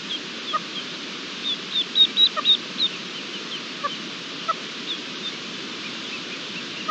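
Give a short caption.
Red-legged partridge hen and chicks calling.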